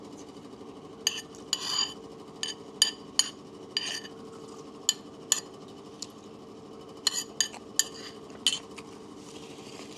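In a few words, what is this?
spoon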